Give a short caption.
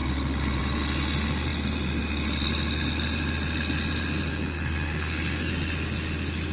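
Caterpillar 120K motor grader's diesel engine running steadily as the grader pushes soil into a trench with its blade.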